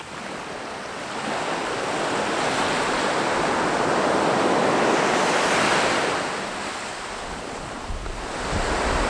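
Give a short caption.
Small sea waves breaking and washing up the beach, the surf swelling and fading in two long surges.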